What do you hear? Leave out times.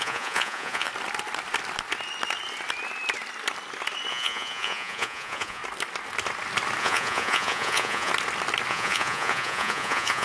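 Audience applauding a curtain call: dense, steady clapping from a full hall, with a few short high calls rising over it now and then.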